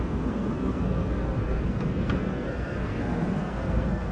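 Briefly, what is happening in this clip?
Busy city street ambience: steady traffic noise from cars and buses passing, a constant low rumble.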